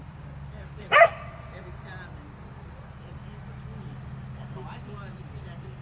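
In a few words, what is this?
dog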